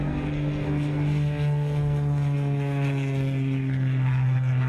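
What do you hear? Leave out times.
Propeller engine of a low-flying aerobatic monoplane droning as it makes a fast pass along the runway, its pitch falling slowly as it goes by.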